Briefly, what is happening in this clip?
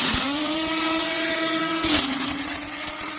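Parkside PRT 550 A3 550-watt electric grass trimmer running, its nylon line swishing through weeds and grass.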